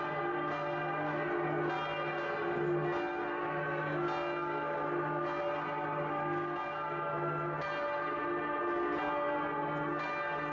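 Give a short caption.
Several church bells in the basilica's bell tower ringing together in a full peal.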